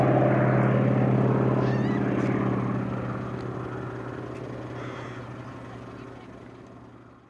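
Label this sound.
aircraft engine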